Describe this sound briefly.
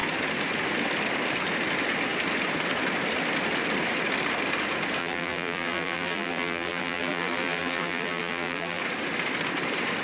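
Small waterfall pouring onto rocks and a shallow pool close by: a loud, steady rush and splash of falling water.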